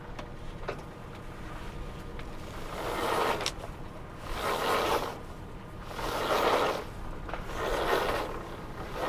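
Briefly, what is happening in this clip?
Yacht's inboard engine running with a steady low drone while the mainsail halyard is hauled up.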